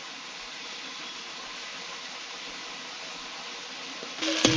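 Food frying in a hot pan: a low, steady sizzle that turns suddenly louder near the end, with a single clank, as more goes into the pan or is stirred.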